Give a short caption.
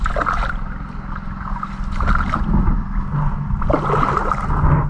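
A paddle working the water beside a coracle (round basket boat) under way.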